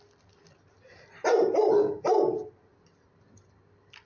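A dog barking three times in quick succession, about one and a half seconds in.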